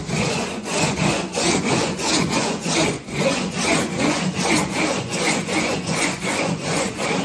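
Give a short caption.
A woodpecker perforating tool, a small wheel of spikes, rolled back and forth over a foam core sheet: a dense, rasping crackle as the spikes punch tiny holes in the foam.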